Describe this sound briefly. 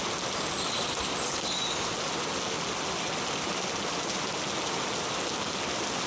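Steady gentle rain falling, an even, unbroken hiss of drops at a constant level.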